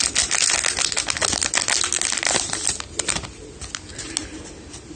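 Plastic wrapper of a hockey card pack crinkling and tearing as it is opened and the cards are pulled out, dense crackling for about three seconds, then only faint rustles and clicks of the cards being handled.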